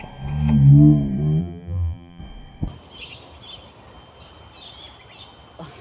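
A loud, low, wavering moan lasting about a second and a half, followed by a sharp click and then faint high chirping.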